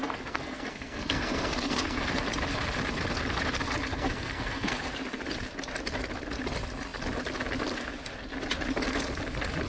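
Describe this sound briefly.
Mountain bike riding fast down a rough dirt and stone trail, heard from a camera on the rider: a steady rush of wind and tyre noise with frequent knocks and rattles from the bike over the bumps.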